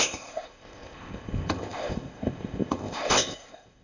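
Two handgun shots about three seconds apart, each followed by the ringing of a steel target being hit, with a few fainter knocks between them.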